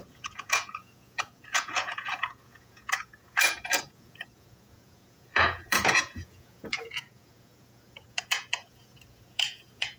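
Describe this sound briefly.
Small hard plastic and metal toy-train parts being handled and taken apart with a screwdriver: irregular clicks, taps and light clinks as pieces are pulled off and set down on a table, with a few short rattling, scraping stretches in between.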